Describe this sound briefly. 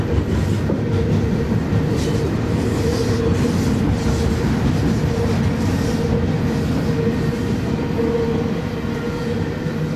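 Double-stack intermodal freight cars rolling past: a steady, loud rumble of steel wheels on rail, with a constant hum-like tone running through it.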